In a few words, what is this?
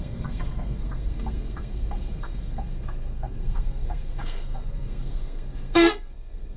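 bus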